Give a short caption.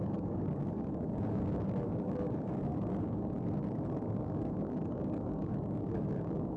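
Steady engine and road noise inside a patrol car driving at highway speed.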